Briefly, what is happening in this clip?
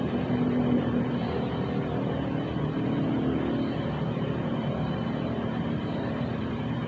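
A steady low mechanical hum with a faint whir that runs on without change.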